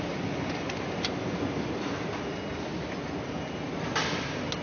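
Steady machinery drone with a low hum, with a few sharp metal clicks from the hydraulic torque wrench being fitted on the dump truck's wheel nut, and a short hiss about four seconds in.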